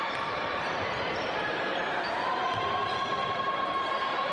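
Sounds of an indoor basketball game: a ball bouncing on the court over a steady loud din of the hall, with drawn-out high squeaks.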